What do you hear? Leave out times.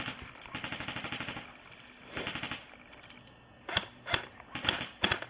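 Airsoft guns firing on full auto: a rapid, even clatter of shots in several bursts.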